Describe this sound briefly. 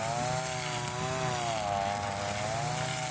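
Shindaiwa 2620 string trimmer's two-stroke engine throttled up and running hard.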